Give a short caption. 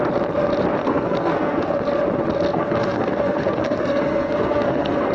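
A vehicle engine running steadily at constant speed.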